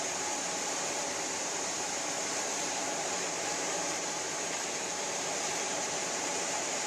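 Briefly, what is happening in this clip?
CSJ-B rubber coarse crusher running, grinding waste tyre rubber into powder.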